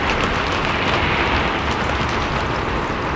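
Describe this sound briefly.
Rain on a rooftop, a recorded ambience track: a faint, steady hiss of rainfall with small drop ticks scattered through it.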